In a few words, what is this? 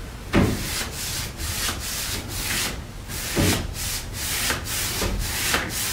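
paintbrush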